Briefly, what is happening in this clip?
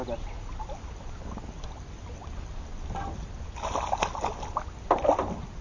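A hooked bass splashing and thrashing at the water's surface beside a small boat while it is played to the net, in several brief splashes over a low steady rumble.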